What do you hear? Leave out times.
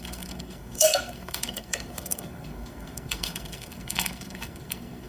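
Scattered sharp clicks and taps of a glass measuring cup being handled as wet, marinated onion pieces are picked out of it by hand and set on a parchment-lined pan.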